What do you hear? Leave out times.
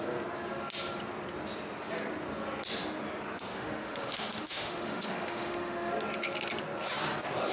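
Metal clicks and clinks of a carabiner and belay device being clipped onto a climbing harness, with a few short rustles of handling. Indistinct voices echo in the background.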